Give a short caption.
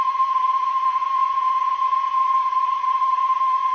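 NOAA Weather Radio 1050 Hz warning alarm tone.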